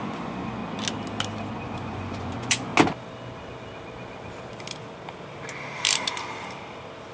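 Sharp clicks and light clinks of hand pliers and wiring being handled while frayed wire ends at a brake-light connector are reworked. The loudest are two clicks close together about three seconds in, where a faint low hum stops.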